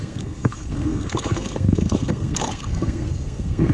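Water splashing and trickling close to the microphone, with scattered small clicks and knocks, over a low rumble of wind.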